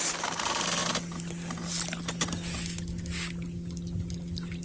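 Soft water swishing and small clicks as a trout is held by hand in the water alongside a boat for release, over a steady low hum.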